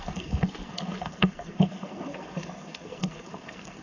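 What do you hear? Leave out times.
Water splashing and dripping as a trammel net is hauled in from a reservoir.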